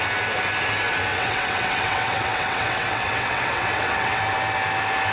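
Ilyushin Il-62 airliner's rear-mounted jet engines running on the ground: a loud, steady roar with several high whining tones held at a constant pitch.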